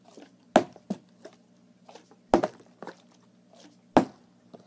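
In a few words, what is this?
water bottle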